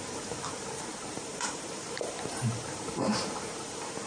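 Baby monkey grooming a man's hair: a few faint clicks and one short, high squeak about two seconds in.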